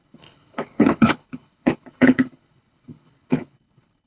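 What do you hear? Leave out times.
Hands tying woollen yarn onto a round bamboo hoop frame: a series of short, quiet rustles and soft taps.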